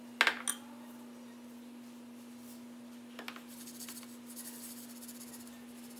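Kitchen handling at the counter: a sharp double clack about half a second in as a utensil is put down on the granite, a couple of faint taps, then a light scraping as a metal springform pan is shifted and turned on the countertop, all under a steady hum.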